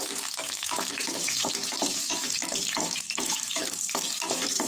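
Mustard seeds, chana dal, curry leaves and green chillies sizzling and crackling in hot oil in an aluminium pressure cooker, stirred with a wooden spatula: a South Indian tempering (oggarane) frying.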